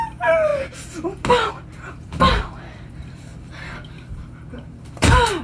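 A boy's short wordless cries and grunts, several sliding down in pitch, with dull thuds as a stuffed toy is swung and hit; the loudest cry and thud come about four and a half seconds in.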